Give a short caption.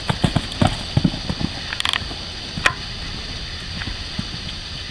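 Cantering horse's hoofbeats on arena sand.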